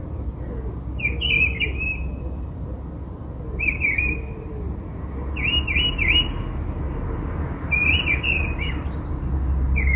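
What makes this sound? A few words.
bird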